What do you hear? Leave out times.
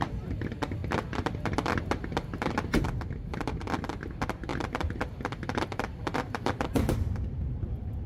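Fireworks display.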